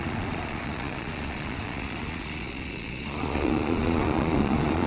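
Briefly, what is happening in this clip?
Sea waves washing in.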